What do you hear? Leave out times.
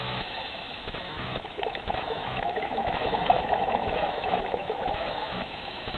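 Underwater reef ambience heard through a camera housing: a steady, muffled wash with fine crackling and faint low hums that come and go.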